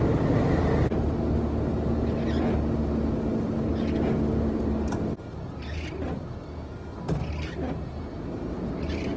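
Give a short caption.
Engine and road noise heard inside a truck cab at speed on a wet road, a steady low drone with a held hum.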